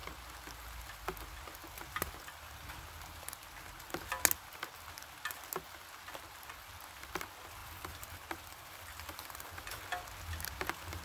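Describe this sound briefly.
Rain falling steadily, with many separate drops ticking sharply at irregular moments over the patter, over a steady low rumble.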